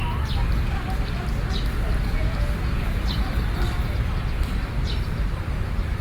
二二八和平公園, Kaoshiung City - in the Park
in the Park